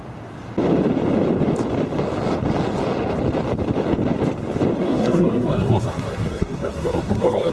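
Strong storm wind buffeting the camera microphone, starting suddenly about half a second in and gusting unevenly throughout.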